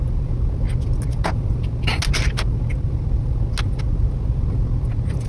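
Scattered small clicks and snaps from stripping the insulation off thin battery-management-system wires by hand, over a low steady hum. The sharpest click comes about one and a half seconds in, with a quick cluster just after.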